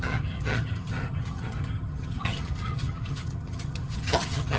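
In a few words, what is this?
dog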